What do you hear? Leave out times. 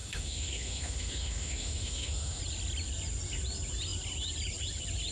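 Wet-field ambience of birds and insects calling: a steady high insect whine with many short chirps over a low rumble. A few sharp clicks come from camping cookware and a plastic water bottle being handled.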